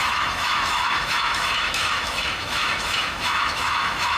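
A cooking utensil scraping and stirring in a frying pan on a gas stove: a rhythmic, scratchy scraping about two strokes a second.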